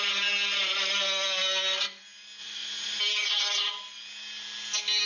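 Dremel rotary tool running with a steady whine, grinding the jagged cut edge of a steel fender smooth. It bites in three stretches: a long one of about two seconds at the start, then two shorter ones.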